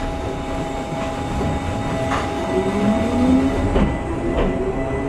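Gakunan Railway 7000-series electric railcar pulling away: its motor sound rises steadily in pitch as it picks up speed over a steady rumble. The wheels click sharply three times over rail joints and points.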